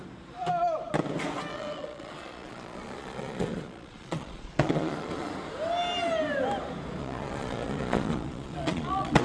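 Inline skate wheels rolling over rough pavement, with several sharp clacks as the skates strike the ground. Short shouted exclamations from people come in over it, one about half a second in, one past the middle and one at the end.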